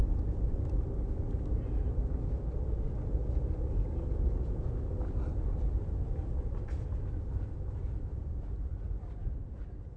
Spree, Plänterwald, Berlin - ice cracks, river side ambience
Plänterwald, Berlin, river Spree, cracking ice, cold winter Sunday afternoon
(Sony PCM D50, DPA4060)
Berlin, Germany, January 2014